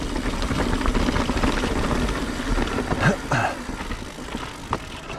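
Mountain bike rolling over a rough trail: steady tyre rumble and frame rattle picked up by a GoPro, slowly fading, with a sharp click about five seconds in.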